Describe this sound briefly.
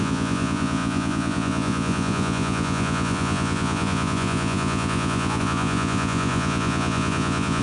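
Kubota walking tractor's single-cylinder diesel engine chugging with a fast, even beat under load, its drive wheel spinning in deep mud and water and throwing up spray.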